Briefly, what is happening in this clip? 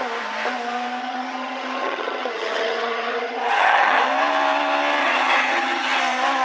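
Mk2 Ford Escort rally car engine running hard at high revs, its note holding, rising and falling as it is driven through the stage, with the pitch jumping abruptly several times.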